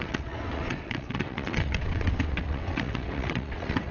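Fireworks finale: aerial shells bursting in quick, irregular succession, several sharp bangs each second over a continuous low rumble, with the loudest bang about two seconds in.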